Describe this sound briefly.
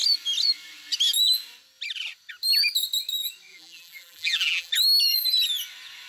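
Oriental magpie-robin (white-breasted kacer) singing loudly in short phrases: clear whistles that arch up and down, quick downward-sweeping notes and scratchy notes, with brief pauses between phrases.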